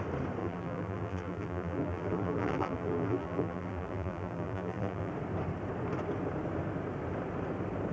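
Inside a car's cabin while driving slowly over a hail-covered road: a steady low rumble of engine and tyres, with a few faint clicks and knocks.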